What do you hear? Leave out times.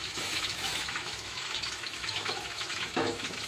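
Sautéed bitter melon sizzling steadily in a wok over a gas flame.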